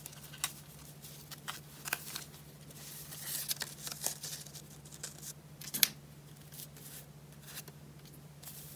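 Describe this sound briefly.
Paper stickers, memo sheets and cardstock rustling and shuffling as they are handled and leafed through, in soft intermittent bursts. Several sharp clicks stand out.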